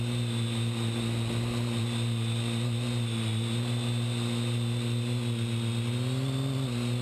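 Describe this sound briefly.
Parrot AR.Drone quadcopter's four electric motors and propellers buzzing in flight, a steady drone with a high whine whose pitch wavers briefly a couple of times.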